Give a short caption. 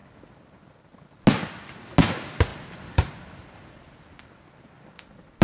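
Aerial firework shells bursting.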